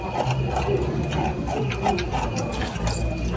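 Porcupines chewing and gnawing their food: a run of irregular sharp clicks and crunches.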